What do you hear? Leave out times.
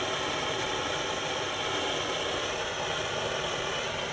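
Handheld gas-cartridge blowtorch burning steadily while heating a copper pipe coupling for soft soldering with tin solder.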